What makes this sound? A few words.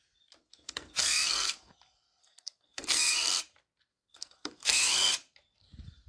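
power drill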